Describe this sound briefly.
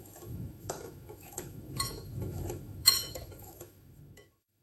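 Metal utensils clinking against a glass mixing bowl.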